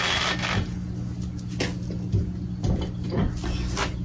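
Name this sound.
paper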